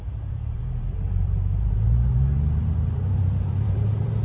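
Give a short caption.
Corvette V8 accelerating through the gears.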